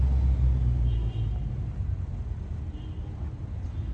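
City street traffic: a vehicle passes close with a low rumble in the first second or so, then a steady traffic hum. Two short high tones sound about a second in and again about three seconds in.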